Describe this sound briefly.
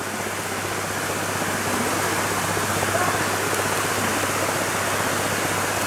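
River water rushing steadily over shallow rocky rapids.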